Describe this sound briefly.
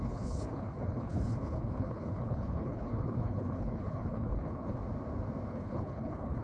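Car driving, heard from inside the cabin: steady engine and tyre noise.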